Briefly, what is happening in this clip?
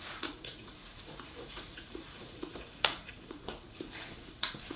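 Close-miked eating: a plastic spoon scraping and scooping fried rice in a plastic takeout tray, with chewing and mouth sounds and scattered sharp clicks.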